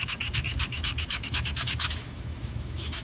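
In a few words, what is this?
marker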